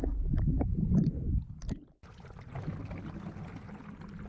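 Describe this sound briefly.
Water against a paddleboard-mounted camera.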